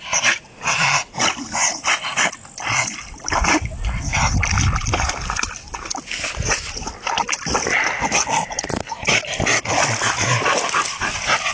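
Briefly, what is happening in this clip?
German Jagdterrier whimpering and yipping in quick, repeated bursts.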